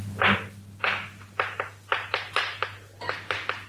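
Chalk writing on a blackboard: a string of short, irregularly spaced taps and strokes as words are chalked, over a faint steady low hum.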